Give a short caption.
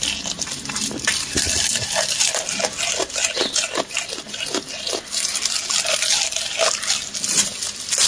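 A goat biting and tearing leaves off a leafy branch held out to it and chewing them, heard as irregular crunches and sharp snaps with rustling of the leaves.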